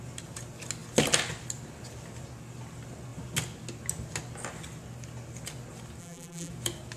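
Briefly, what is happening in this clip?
Hands handling the plastic body of a Sparki robot and a small servo: scattered faint clicks and taps, with a few louder rustling scrapes spread through, over a faint steady hum.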